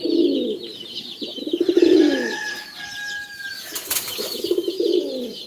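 Pigeons cooing, several low arching coos about a second each, with higher rapid chirping running underneath. A short sharp sound cuts in about four seconds in.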